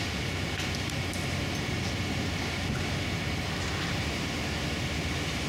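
Steady mechanical hum and hiss with a faint constant high tone, broken by a few light clicks and one sharper knock about two and a half seconds in.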